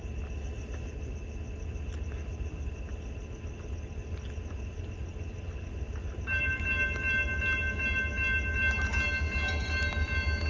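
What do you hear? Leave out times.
Low rumble growing slowly louder as a Union Pacific freight train approaches.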